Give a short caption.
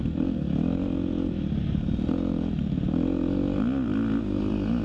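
A 2013 KTM 250 XC-F's single-cylinder four-stroke engine, revving up and down as the dirt bike is ridden hard along a trail, with occasional knocks and clatter from the bike over rough ground.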